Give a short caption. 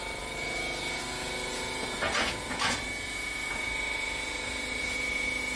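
Wiper rags baler machine running with a steady hum.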